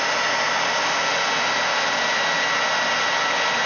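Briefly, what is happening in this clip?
ShopBot CNC router spindle running steadily while its small bit cuts a 45-degree chamfer into a plastic part, over the continuous rush of the vacuum hold-down.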